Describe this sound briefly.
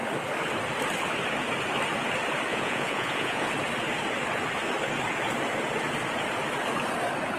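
Shallow, rocky river flowing fast over stones: a steady, even rush of water.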